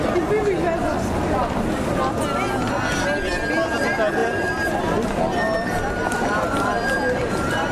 Istanbul, Istiklal caddesi at night
Istiklal Caddesi, the street of the many manias. Whatever you do expect, its there. If there is such a thing as the aesthetics of the crowds, it comes to a climax in this place during the night. The result is a sonic conundrum. The recording was made walking down the street for approximately 500 meters.
17 September